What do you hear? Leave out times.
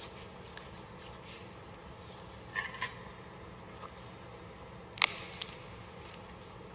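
Metal altar vessels (chalice, paten) and the host being handled on the altar.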